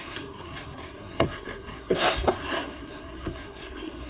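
Chef's knife dicing a tomato on a bamboo cutting board: a few sharp knife strikes on the board, the loudest cluster about two seconds in.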